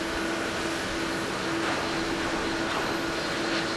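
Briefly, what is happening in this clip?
Airbus A350 airliner's twin turbofan engines on touchdown and landing roll: a steady rushing jet noise with a steady hum running under it.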